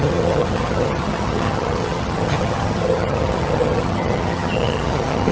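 A bird's low hooting calls, repeated in short phrases throughout, over a faint outdoor background. A short thump comes at the very start.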